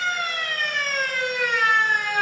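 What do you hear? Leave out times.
Recorded whale call played over loudspeakers: one long, high call that slowly falls in pitch.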